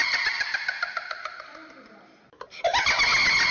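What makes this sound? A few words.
sound clip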